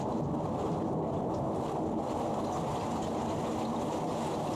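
Thunderstorm at night: a loud, steady, muffled rumble, deep and with little treble, with no single crack standing out.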